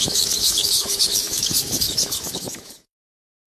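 Television static: a dense hiss with crackles and a faint steady tone, fading and then cutting off to silence about two and a half seconds in.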